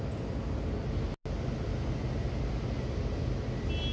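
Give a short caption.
Steady low drone of marine diesel engines.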